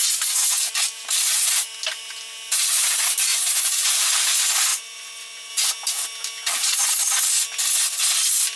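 Compressed air hissing from an air-compressor blow gun in repeated blasts, some under a second and some a couple of seconds long, as dust is blown out from under a refrigerator around its condenser coil. A faint steady hum runs underneath.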